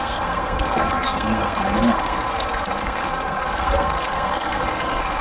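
Steak burgers sizzling in a frying pan over a wood campfire: a steady hiss with a few faint crackles from the fire.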